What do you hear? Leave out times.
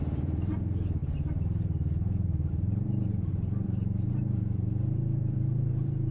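Polaris Ranger Northstar side-by-side's engine running steadily under way, heard from inside its closed cab.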